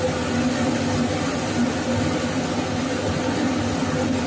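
A steady mechanical hum with a faint hiss, most likely a kitchen appliance or fan running, with a few faint soft knocks as mushroom pieces are tipped from a steel bowl into the pot.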